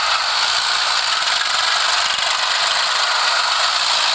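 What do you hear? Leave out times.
Tractor diesel engines running hard under load, one tractor towing another that is stuck in deep mud on a rope. The noise is steady and thin.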